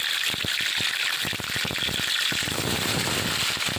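Catfish deep-frying in hot oil: a steady sizzle with many sharp crackling pops as the oil spits.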